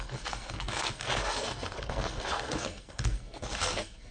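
Foil-wrapped Panini Contenders football card packs crinkling and rustling as they are handled and pulled from their cardboard box, with scattered light clicks and knocks.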